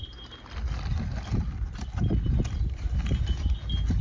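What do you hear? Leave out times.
Irregular low thuds and scuffs of footsteps and dog paws on dry dirt and gravel as a leashed dog is walked and meets another dog.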